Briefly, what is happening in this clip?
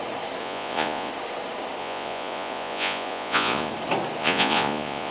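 A short weld bead on steel box tubing.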